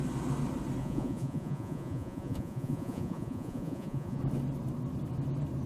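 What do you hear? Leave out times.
A car driving slowly, its engine and tyres making a steady low hum.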